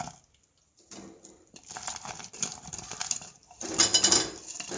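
A steel spoon scraping and clinking against a plate and a steel pan as fried vegetable manchurian balls are spooned into the sauce: scattered light clinks, loudest in a cluster about four seconds in.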